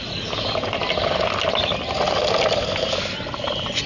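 Small electric motor of a DIY mini toy tractor running steadily as the tractor drives along, a faint even hum with a few light clicks.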